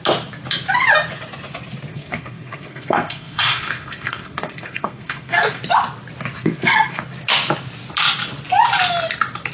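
A border collie picking up toys and handling them around a plastic bowl: irregular sharp clacks and knocks, the loudest a little under three and a half seconds in, with short gliding squeaks in between.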